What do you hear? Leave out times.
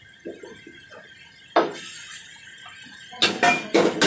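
Cooking utensils knocking and scraping against a wok and pots while pork is stirred: scattered irregular knocks and clinks.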